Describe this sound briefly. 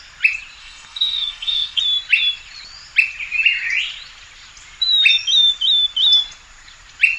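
Brown-crested flycatcher calling.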